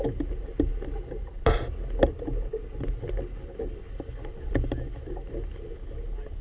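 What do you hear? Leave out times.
Choppy harbour water slapping and washing against a small boat's hull, heard muffled, with wind buffeting and a few sharp knocks.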